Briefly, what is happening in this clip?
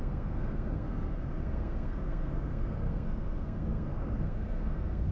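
Car driving on a highway: steady road and wind noise heavy in the low end.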